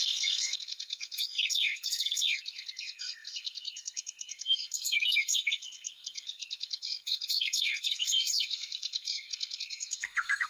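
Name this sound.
birds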